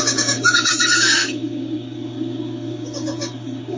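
A young goat bleating once: a short, pulsing call in the first second and a half, over a steady low hum.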